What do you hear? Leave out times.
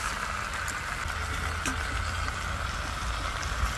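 Seasoned chicken pieces sizzling in a hot wok over a wood fire: a steady frying hiss with a few faint ticks.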